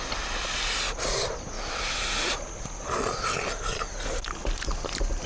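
Blowing on hot noodles held up on chopsticks, long airy puffs of breath, then slurping and chewing, with a few light clicks of chopsticks.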